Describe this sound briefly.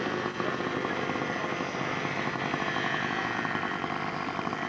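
Model airplane engine passing overhead with a falling pitch.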